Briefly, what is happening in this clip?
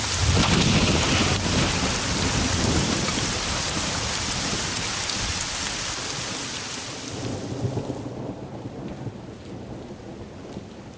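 Heavy rain with rolling thunder.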